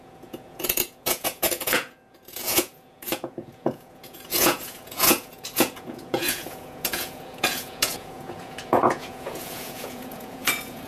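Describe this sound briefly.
A long knife blade scraping across a block of ice, shaving it into fine ice in clusters of quick, sharp strokes with short pauses.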